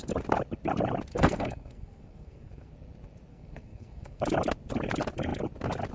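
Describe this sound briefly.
Wood glue being applied along the edge of a plywood panel.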